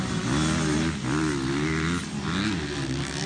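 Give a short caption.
Several motocross dirt bikes, with a quad among them, running on a dirt track. Their engines rev up and down over one another, the pitch climbing and dropping again and again as riders work the throttle and shift through the jumps and turns.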